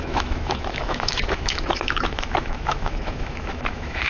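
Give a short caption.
Close-miked chewing and biting of raw shrimp: a dense run of short, wet clicks and soft crunches.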